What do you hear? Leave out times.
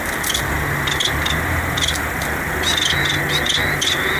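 Caged society finches (Bengalese finches) giving short, quick chirping calls, many in irregular succession, some clustered in quick runs.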